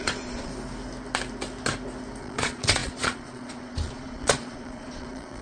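Tarot cards being drawn from the deck and laid down: scattered light snaps and taps, about eight over several seconds.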